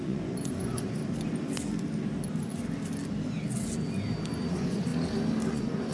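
Short, scratchy rattles of gritty, pebbly potting mix being pressed down and worked with a plastic scoop around a succulent in a ceramic pot. A steady low rumble runs underneath.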